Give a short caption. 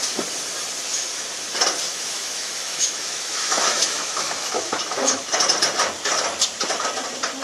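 Train running along the track.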